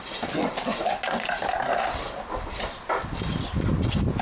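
Labrador puppy making low, rough dog noises close by for about a second and a half near the end, after a few scattered short sounds.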